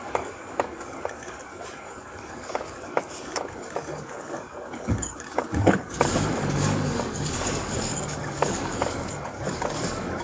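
Inside a car driving slowly over a rough, narrow road: steady engine and road noise with frequent knocks and rattles, and the low engine hum growing louder for a few seconds past the middle.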